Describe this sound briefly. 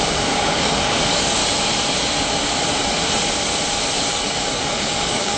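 Steady jet aircraft noise on an airport apron.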